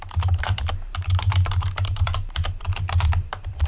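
Typing on a computer keyboard: an uneven run of key clicks, several a second, as a short file path is keyed in.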